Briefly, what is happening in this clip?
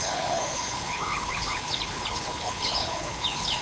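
Spotted dove cooing in short repeated phrases. Other small birds chirp quick high note series in the background over a steady thin tone.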